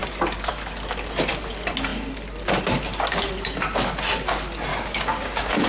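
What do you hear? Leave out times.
Irregular clattering knocks and scrapes of rubble and broken timber being climbed over.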